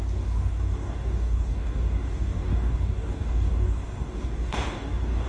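Steady low rumble over an outdoor ballpark, with one sharp crack about four and a half seconds in as the pitch reaches home plate: ball meeting bat or catcher's mitt. Voices start just before the end.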